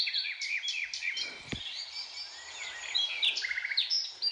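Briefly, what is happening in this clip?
A dense chorus of many forest birds chirping and calling over one another, with rapid trills coming in again and again.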